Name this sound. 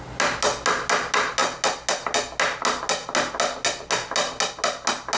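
glass carafe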